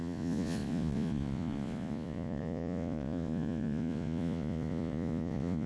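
A pack of 85cc two-stroke motocross bikes running together, a dense mix of many engines with revs rising and falling. The sound turns suddenly louder right at the end.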